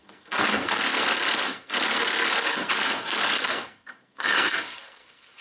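Cordless power driver running in three bursts, each one to two seconds long, as it backs out the bolts holding a cross tube to the vehicle's tub.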